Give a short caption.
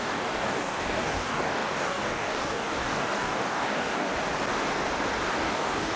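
River rapids rushing.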